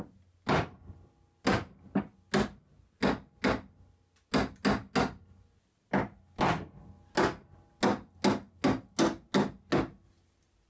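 A mallet striking a screwdriver blade set into the end grain of a board, about twenty sharp blows at an uneven pace, roughly two a second with short pauses, some leaving a faint ring. This drives the blade in to split the board along its natural grain and get straight-grained stock for a chair spindle.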